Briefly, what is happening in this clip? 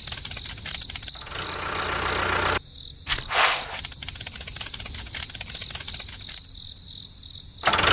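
Small motor of a miniature DIY tractor running: a rapid clicking buzz with a steady high whine.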